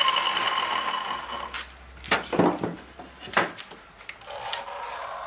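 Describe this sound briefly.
Metabo sliding mitre saw spinning up with a rising whine and cutting through wooden laths.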